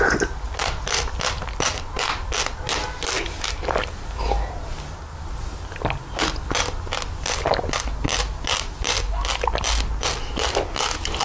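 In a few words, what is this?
chewing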